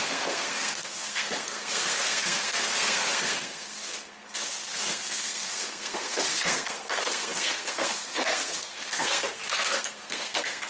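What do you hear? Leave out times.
Cardboard box being opened and a plastic-wrapped roof vent fan slid out of it: an irregular string of cardboard rustling and scraping, plastic sheeting crinkling, and sharp knocks as the box and flaps are handled.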